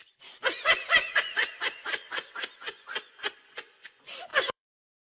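A person laughing in quick repeated bursts of giggling, about four or five a second, that cut off abruptly near the end.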